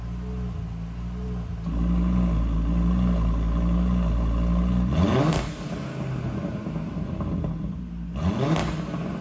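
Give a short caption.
2023 Audi RS3 8Y's turbocharged 2.5-litre inline five-cylinder engine running through an AWE SwitchPath cat-back exhaust.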